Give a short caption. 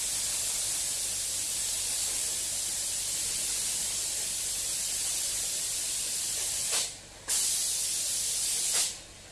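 Automatic spray-painting line running: a loud, steady hiss of atomised paint and compressed air.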